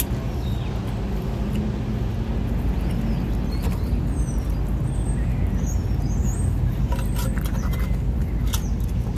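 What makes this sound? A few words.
cat eating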